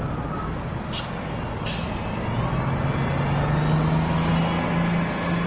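City bus at a stop: two short hisses of its air brakes about a second in, over a running engine that grows louder from about two seconds in.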